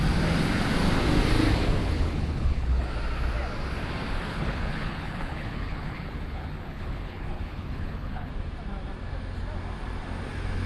Zhongzheng Rd., Tamsui Dist., New Taipei City - Soundwalk
Walking on the road, To the church, Traffic Sound